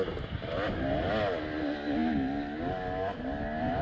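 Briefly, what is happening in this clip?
Two-stroke enduro dirt bike engine revving up and down again and again in short blips.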